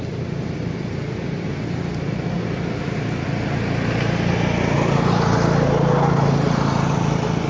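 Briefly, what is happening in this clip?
A motor vehicle driving past.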